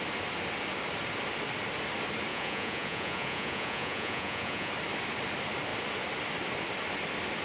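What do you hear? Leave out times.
Steady rushing noise of running water, even and unbroken throughout.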